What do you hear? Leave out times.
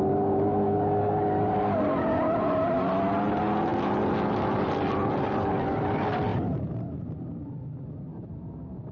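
Drift car engine revving hard in bursts while the car slides, heard from a roof-mounted camera.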